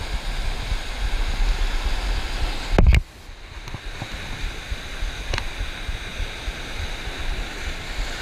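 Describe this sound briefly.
Waves breaking on rocks and wind on the microphone make a steady noisy rush. Four sharp knocks break it.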